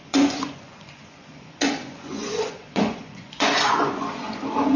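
Metal ladle stirring curry in an aluminium cooking pot: four sharp clanks of the ladle against the pot's side, each ringing briefly, then a longer stretch of stirring and scraping through the gravy from about three and a half seconds in.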